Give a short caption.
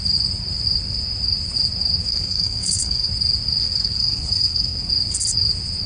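Crickets trilling, a steady high pulsing note.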